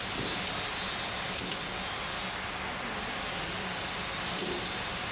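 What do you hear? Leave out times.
Irregular hollow knocks and clacks of bamboo seat slats and frame pieces being handled and fitted, over a steady hiss.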